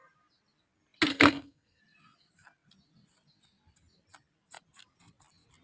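A single short knock about a second in, then faint scattered ticks and scrapes of fingers pushing sand over a small plastic toy.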